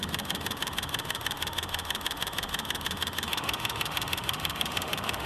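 Panasonic Lumix G70 shooting in its panorama mode while being swept sideways: a fast, even run of shutter clicks, about ten a second, over a low rumble.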